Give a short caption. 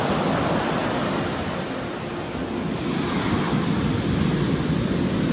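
Ocean surf breaking and washing up the beach, a steady loud rush.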